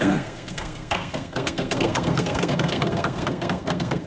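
Audience applause, a dense run of claps and knocks that builds from about a second in and keeps going.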